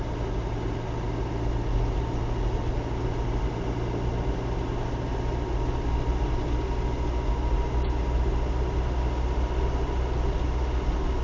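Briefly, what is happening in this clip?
Car engine and tyre noise on a wet road, heard from inside the cabin while driving, steady throughout.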